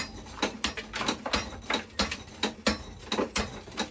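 A homemade treadle hammer, its head driven by a foot pedal and pulled back by a bungee cord, strikes a brick on its post again and again, about four sharp blows a second, crushing the brick to crumbs.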